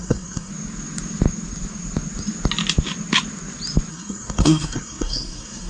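Scattered sharp cracks and crunches of cooked stream crab shell being bitten and chewed, the loudest a little before five seconds in. Behind them runs a steady high whine, with a few short rising chirps.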